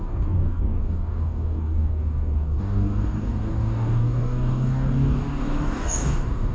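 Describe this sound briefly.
Lancia Delta Integrale Evo 2's turbocharged four-cylinder engine running under way, its revs climbing and dropping back several times as the car is driven. Brief high-pitched chirps come a few times.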